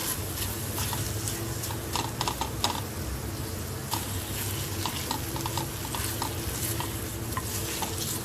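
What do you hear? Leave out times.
Food sizzling as it fries in a pan, stirred with a utensil that clicks and scrapes against the pan again and again.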